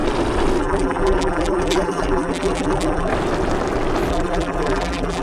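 Steady hiss of a cataplana of monkfish, tomato and peas simmering on its burner, with a faint steady hum and one small click about two seconds in.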